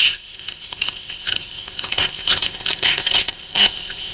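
Close-miked biting and crunching of small hard white pieces: sharp, crisp cracks, few in the first two seconds and coming more often after that.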